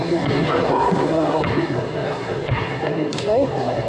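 A few sharp knocks on a service counter, about a second apart, as items are handled and put down on it, with voices talking.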